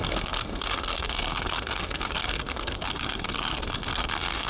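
Bicycle riding over a rough paved road: continuous irregular rattling and clattering from the bike and the jostled recorder over a steady low rumble, with a steady high hiss above it.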